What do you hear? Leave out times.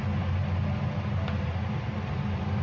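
A steady, loud low hum, like an appliance motor, with two faint clicks of a metal spoon against a plastic mixing bowl.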